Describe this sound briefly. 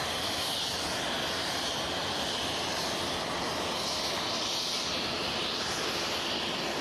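Railway passenger carriages rolling past close by: a steady, loud noise of steel wheels running on the rails.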